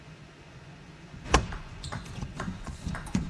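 Table tennis rally: sharp clicks of the celluloid-type ball struck by rackets and bouncing on the table. The loudest click comes about one and a half seconds in, followed by quicker, lighter clicks about three a second.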